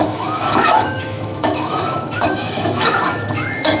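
A spatula scraping and stirring thick potato curry in a metal kadai. The strokes are rhythmic, about every three-quarters of a second, and each carries a short rising squeak of the blade on the pan.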